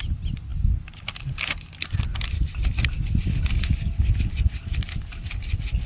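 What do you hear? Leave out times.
Scattered clicks, taps and rustles of hands spooning spice powders out of small plastic containers onto a steel plate, over a low, uneven rumble.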